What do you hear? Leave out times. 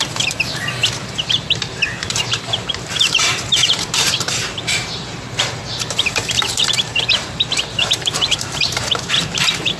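Young Yellow-Legged Hatch gamefowl chicks peeping, many short high calls in quick overlapping runs, with a few sharp taps.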